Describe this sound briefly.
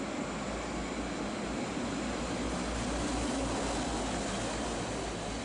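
Stadler FLIRT electric multiple-unit train moving slowly through the station, its wheels giving a thin, high, steady squeal.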